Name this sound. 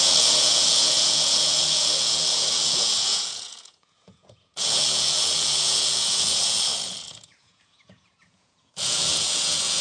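drill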